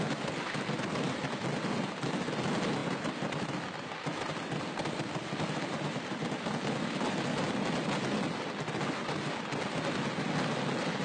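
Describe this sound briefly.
Kerala temple-festival fireworks (vedikettu): a loud, continuous barrage of firecracker blasts, so dense that the bangs merge into one unbroken din.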